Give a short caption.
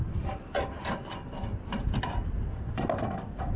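Scattered knocks, clicks and rubbing from handling a new sheet-metal roof trim strip, over low wind buffeting on the microphone.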